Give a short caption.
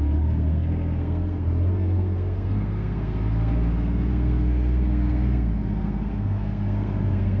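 Utility vehicle engine running, heard from inside the cab while driving slowly over a rough, muddy track.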